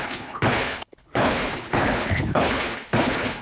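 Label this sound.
hammer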